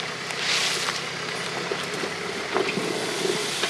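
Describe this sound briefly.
Engine of a modified off-road 4x4 running steadily under load as it crawls through a steep dirt gully, its tyres scrabbling on loose soil.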